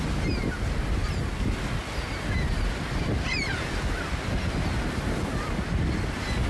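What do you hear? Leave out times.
Ocean surf breaking and washing ashore in a steady rush, with wind buffeting the microphone. Short, high bird calls break in now and then.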